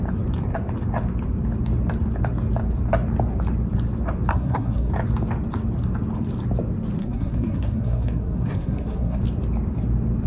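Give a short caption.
Puppies gnawing on a bully stick.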